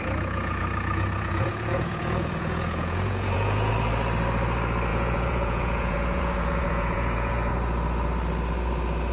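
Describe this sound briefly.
Heavy vehicle's diesel engine running under changing load, its speed stepping up and down several times with rising and falling whines.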